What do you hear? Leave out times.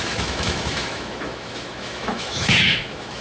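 Handling noise from unpacking a plastic-bagged pressure washer and its plastic parts.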